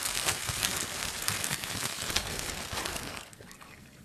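A dense crackling, crinkling noise made of many small clicks, fading away about three and a half seconds in.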